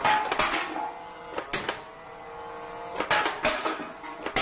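Toy foam-dart blaster firing, with the darts knocking empty metal drink cans off a stack of foam blocks: a series of sharp clacks and clatters, some followed by brief metallic ringing as the cans fall.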